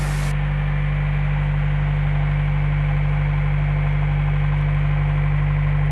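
Narrowboat's diesel engine running at a steady cruising speed, a constant low drone.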